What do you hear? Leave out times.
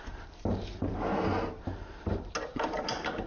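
Knocks, clicks and scraping as an intake manifold with its fuel rail is handled and shifted about on a wooden workbench.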